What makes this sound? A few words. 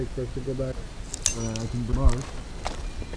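voice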